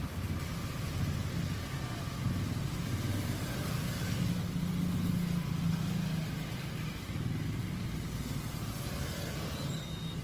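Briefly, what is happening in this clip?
Motorbikes and a car passing on a wet road: a steady engine hum.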